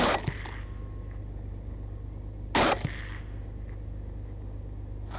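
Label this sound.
rifle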